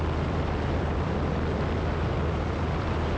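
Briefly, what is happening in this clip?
Single-engine light aircraft's piston engine and propeller running steadily in cruise flight: a constant low drone with a rush of airflow noise over it on an outside-mounted camera.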